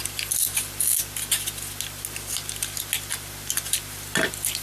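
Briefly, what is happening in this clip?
Irregular small clicks and taps of a toy car's body shell being handled and pressed onto its chassis by hand.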